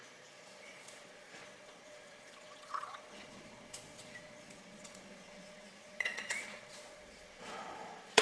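Glassware clinking: a few separate, irregular clinks and knocks of glass against glass over a faint steady hum, the loudest clink near the end.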